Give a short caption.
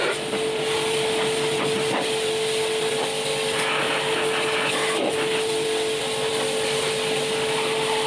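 Pressure washer running steadily with a constant hum, its jet hissing as it blasts water through the fins of a clogged engine radiator core.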